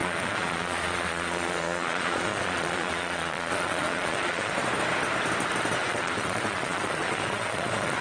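Heavy rain pouring steadily, with motor vehicles running along a flooded road.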